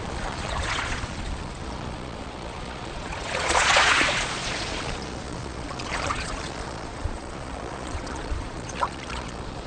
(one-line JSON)
{"title": "后沃海濱公園, Beigan Township - Waves and tides", "date": "2014-10-15 14:01:00", "description": "Waves and tides, Small beach, Tide\nZoom H6 +Rode NT4", "latitude": "26.22", "longitude": "120.00", "altitude": "1", "timezone": "Asia/Taipei"}